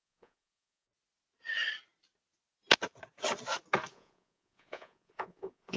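Clicks and knocks of handling equipment near the microphone, a tight cluster from about two and a half seconds in and scattered single clicks after, with a short breath or sigh about one and a half seconds in.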